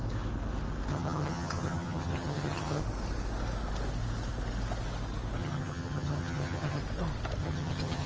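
Twin 150 hp outboard motors running steadily, a low hum under the rush of water in the boat's wake and wind on the microphone.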